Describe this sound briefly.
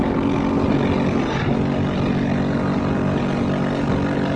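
Motorboat engine running at a steady pitch, with a constant hiss over it.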